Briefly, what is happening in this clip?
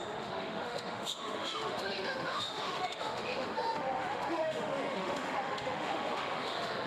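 A basketball bouncing on a hardwood court as it is dribbled, with short high squeaks of shoes on the floor and the voices of players and spectators, all echoing in a large hall.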